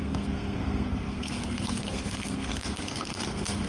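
Clear plastic packaging crinkling as it is handled, quiet at first, then a scatter of small crackles through the second half.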